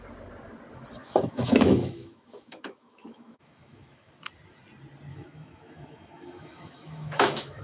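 Powder detergent poured into a front-loading washing machine's dispenser drawer, with a plastic clatter as the drawer is handled about one and a half seconds in. A sharp click follows, then another knock, and a low steady hum from the machine builds near the end.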